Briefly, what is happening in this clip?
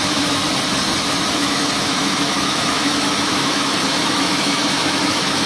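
Large band sawmill running steadily, a constant mechanical drone with a strong hiss that holds the same level and pitch throughout.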